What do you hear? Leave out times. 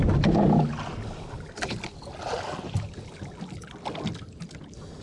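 Small outrigger boat at sea: water against the hull and wind on the microphone, with scattered knocks and rubbing as fishing line is handled at the gunwale.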